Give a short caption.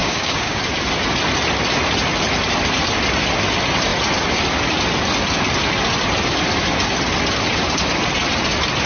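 Steady rain falling on shallow standing water among reeds and grass: a dense patter of drops hitting the water surface.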